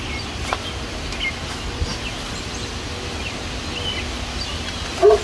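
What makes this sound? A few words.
dog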